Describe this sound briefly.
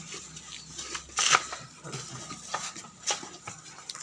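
Irregular soft scuffs and swishes from roller-painting work on a concrete roof: rollers spreading damp-proof primer, with shuffling bare feet.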